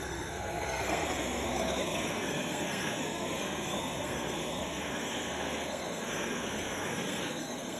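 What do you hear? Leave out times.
Steady rushing blast of a heat tool playing on a solder-seal wire connector, shrinking its tubing and melting the solder ring; its pitch wavers as the heat is moved about.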